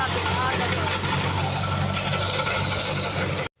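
An engine running steadily with a low hum, faint voices over it; the sound stops abruptly shortly before the end.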